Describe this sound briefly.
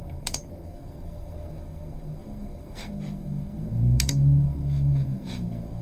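Typing on a computer keyboard: scattered, irregular key clicks.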